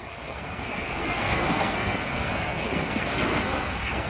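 Wind buffeting the microphone over small waves washing onto a sandy beach, fading in over the first second and then steady.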